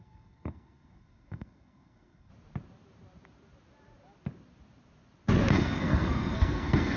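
Fireworks shells bursting overhead: a series of sharp single bangs, about one every second or so, around seven in all. For most of the stretch the background drops out almost entirely, leaving the bangs on their own; a steady background noise comes back near the end with two more bangs.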